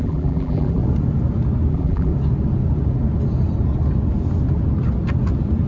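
Steady low rumble of jet airliner cabin noise inside an Airbus A330-300, with a few light clicks about five seconds in.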